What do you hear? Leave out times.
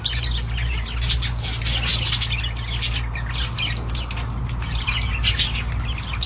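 Budgerigars chirping and chattering in many short, high chirps, over a steady low hum.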